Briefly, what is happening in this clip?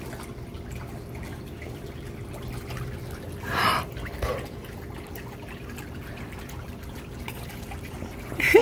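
Swimming-pool water trickling and lapping steadily.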